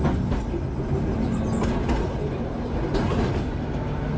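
Sydney O-class tram running along the track, heard from inside its wooden cab: a steady rumble of wheels on the rails, broken by scattered sharp clicks.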